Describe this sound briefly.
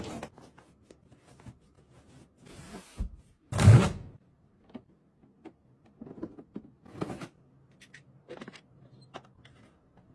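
A string of short handling sounds from household items: clicks, knocks and brief scrapes.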